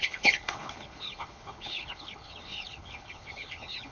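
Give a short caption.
A flock of chickens feeding together, keeping up a steady chatter of short, high, downward-sliding calls and clucks. A few sudden louder sounds stand out.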